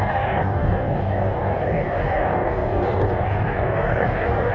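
Engines of off-road race buggies running steadily, a continuous low engine noise with no break.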